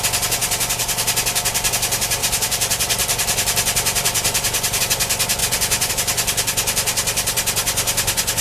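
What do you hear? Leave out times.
Hydraulic press pump running with a fast, even rattle while the ram slowly lowers.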